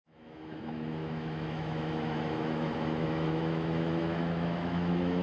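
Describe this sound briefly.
An engine running steadily with a low hum.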